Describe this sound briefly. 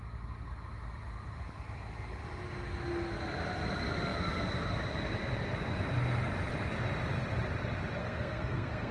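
A Stadler FLIRT 3 electric multiple unit (DB class 1428) pulling in and braking to a stop, with rail and wheel noise. Its drive whine falls slowly in pitch as it slows.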